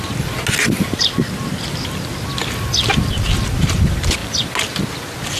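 Metal spoon clinking and scraping against a metal food tray as noodles and vegetables are scooped up: two sharp clinks about half a second in and a louder one about four and a half seconds in, with softer scrapes and eating sounds between.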